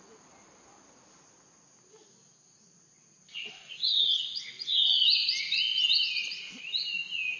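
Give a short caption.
Birds calling: three runs of rapid, sharp, falling whistled chirps over a steady high-pitched insect drone.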